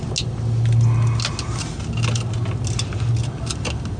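Irregular, sparse metallic clicks and taps of hand tools, a wrench and a screwdriver, against the bolts and the under-engine cover plate as it is unbolted.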